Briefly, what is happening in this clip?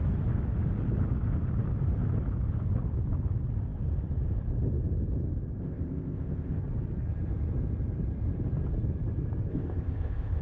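Wind rushing over the microphone while riding a Kymco motorbike along a road. The motorbike's engine runs steadily underneath, with a faint steady whine.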